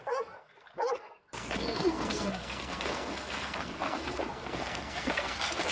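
A dog gives two short yelps, then the sound cuts abruptly to splashing water over a steady noisy rumble.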